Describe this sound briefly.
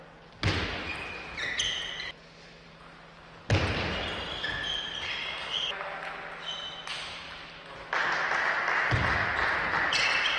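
Table tennis play in a large hall: the plastic ball ticking off bats and table, with short high squeaks and a few brief voice sounds. The sound jumps abruptly a few times, between points.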